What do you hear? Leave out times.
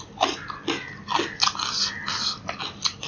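Raw carrot being bitten and chewed up close.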